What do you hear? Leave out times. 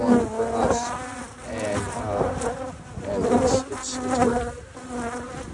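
Honey bees buzzing around an open hive and its brood comb, with single bees flying close past so the buzz swells and wavers in pitch.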